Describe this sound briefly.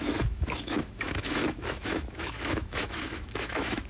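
Close-up crunching as mouthfuls of packed snow are bitten and chewed, in a rapid, irregular run of crisp crunches.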